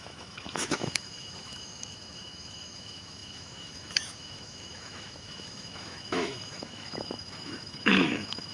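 Night insects, likely crickets, keep up a steady high trilling on a few fixed pitches. A few brief scuffs and knocks from handling sound about half a second in and twice near the end.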